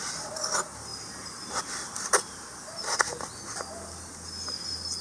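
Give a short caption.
Kitchen knife slicing raw peeled potato into thick sticks on a wooden chopping board: several sharp, irregularly spaced knocks of the blade going through and striking the board.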